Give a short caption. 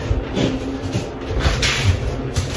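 Scattered soft knocks, taps and rustles of clothing and phone handling as the person sways and steps, over a steady low hum.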